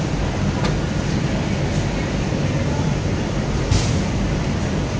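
Steady mechanical hum of a garment factory workroom, with a few light clicks, the sharpest about four seconds in, as small metal sewing-machine parts are handled.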